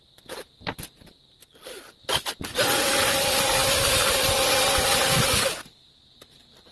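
A cordless drill spins a small brass wire brush against a screw for about three seconds, a steady motor whir under a scrubbing hiss that stops abruptly. Before it there are a few light clicks and scrapes as the drill and screw are handled.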